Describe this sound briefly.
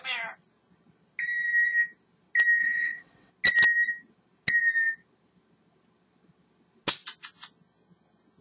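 African grey parrot vocalizing: a string of varied squawks, gliding calls and sharp clicks.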